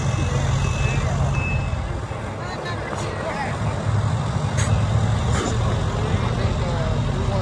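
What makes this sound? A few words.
vehicle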